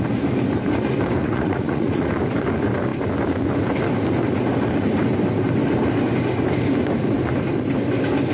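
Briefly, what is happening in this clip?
Intercity passenger train running at speed, heard from aboard: a steady rumble of the carriage wheels on the rails.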